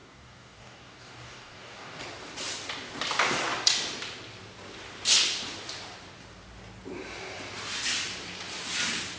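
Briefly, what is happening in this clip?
Movement sounds of a solo iaido kata performed with a katana: after a quiet start, a series of short swishes and rustles as the sword is drawn and cut through the air and the feet and hakama move on the mat.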